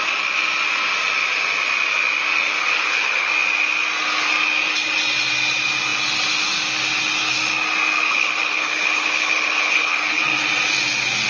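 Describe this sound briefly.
Water-fed wet angle grinder running at medium speed with a coarse grit-30 diamond pad, grinding the face of an agate: a steady high whine over a dense grinding hiss, its lower hum swelling and fading as the pressure on the stone changes.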